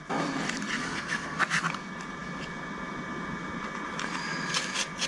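A few light clicks and taps of small metal lock-cylinder parts being handled, over a steady background hiss with faint steady whining tones.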